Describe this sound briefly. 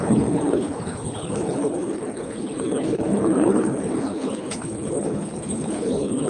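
Birds chirping in short, falling calls over a steady low rumble, with a thin high-pitched tone held throughout.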